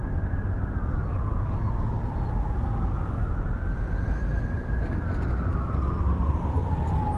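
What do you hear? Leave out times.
Steady low rumble of a subway train in motion.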